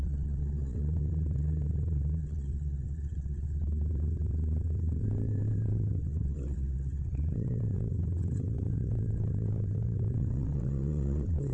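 Yamaha MT-07's parallel-twin engine running while riding, its note rising and falling several times as the throttle is worked, with a deeper dip and climb in pitch about two-thirds of the way through.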